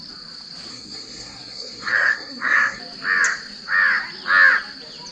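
A crow cawing five times in a row, roughly two caws a second, starting about one and a half seconds in, over a steady high-pitched insect drone.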